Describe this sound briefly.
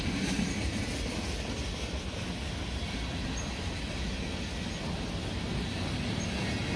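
A train rolling past on the BNSF Chicago Subdivision, a steady heavy low rumble of wheels on rail.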